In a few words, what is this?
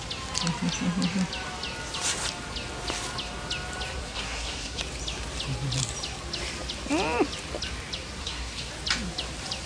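animal call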